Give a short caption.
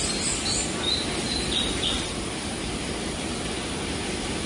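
Outdoor yard ambience with a steady background hiss and short, high bird chirps.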